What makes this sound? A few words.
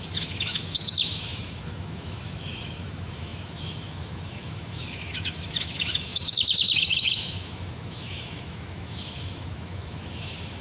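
bird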